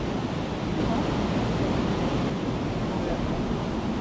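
Water rushing steadily over a river weir, a continuous even roar, with some wind on the microphone.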